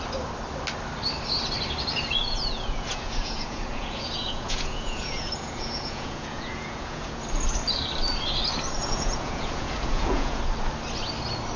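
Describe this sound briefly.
Small birds chirping and twittering on and off over a steady low outdoor background rumble.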